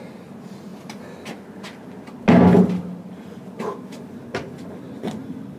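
A single heavy thud about two and a half seconds in, with a short low ring after it, among lighter knocks and taps.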